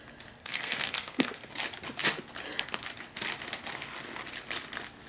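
Shiny gift wrapping crinkling and rustling in irregular bursts as a German shepherd mouths and pulls at a wrapped present held out to him. It starts about half a second in.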